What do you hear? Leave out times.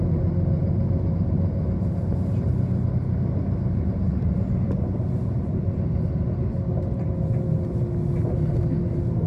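City bus driving, its motor and road rumble heard from inside the passenger cabin.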